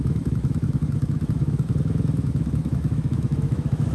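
Motor scooter engine running at a steady, loud idle with a rapid putter.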